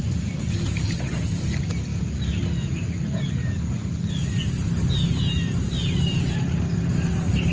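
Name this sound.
engine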